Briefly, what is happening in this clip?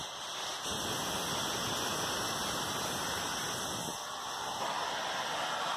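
Union Pacific 4014 Big Boy steam locomotive blowing steam out around its cylinders.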